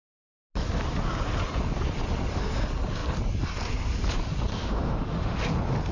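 Wind buffeting the microphone of a handlebar-mounted action camera as a mountain bike rides fast down a dirt trail, mixed with the rumble of the bike over the ground. The sound cuts out completely for about a second at the start, then comes back at the same steady level.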